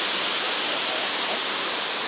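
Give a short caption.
Tiered waterfall cascading over rock ledges.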